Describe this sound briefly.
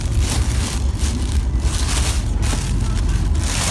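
Plastic shopping bag rustling and crinkling as it is handled right against the microphone, in repeated short crackly bursts over a steady low rumble.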